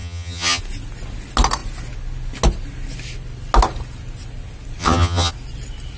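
Halved clay bricks being dropped into a dug soak pit, five knocks about one a second as each piece lands, filling the pit's bottom layer.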